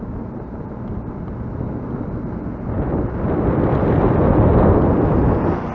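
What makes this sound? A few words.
wind noise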